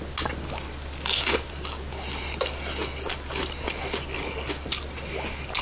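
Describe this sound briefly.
A person biting into and chewing a fried fish sandwich: faint, irregular wet mouth clicks and smacks.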